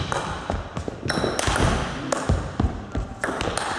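Table tennis ball clicking sharply off bats, the table and the floor: a handful of irregularly spaced hits that echo in a sports hall.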